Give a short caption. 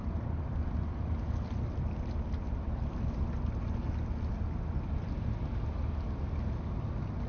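Harbour tugboat's engines running steadily under way, an even low drone.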